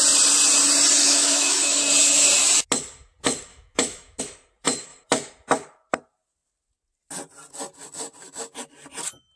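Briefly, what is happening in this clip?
Handheld angle grinder with an abrasive disc grinding the surface of a wooden beam: a loud rasping hiss over the motor's whine in two long runs.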